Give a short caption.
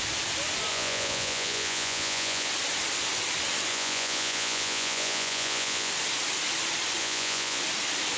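Heavy rain mixed with a little snow falling, a steady even hiss.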